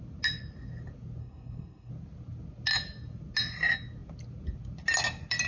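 A spoon clinking against a dish as water is mixed into a powdered brownie mix: a handful of sharp, ringing clinks at uneven intervals, the loudest at the very end.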